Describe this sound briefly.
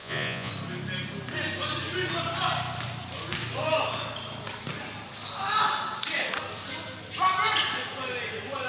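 A basketball bouncing and players' footsteps during a game, with players and spectators calling out and talking.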